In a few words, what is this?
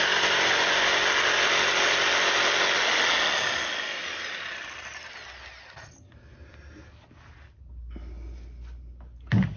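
jigsaw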